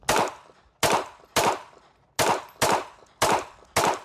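Seven shots of 380 ACP fired from a Smith & Wesson Bodyguard 2.0 pocket pistol at an uneven pace of roughly two a second, each sharp report trailing off in a short ring.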